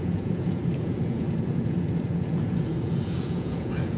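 Steady drone of engine and road noise heard inside the cabin of a vehicle driving along.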